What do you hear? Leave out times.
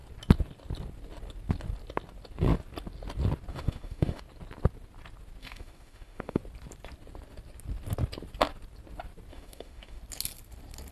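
Chewing and biting food, with irregular crunches.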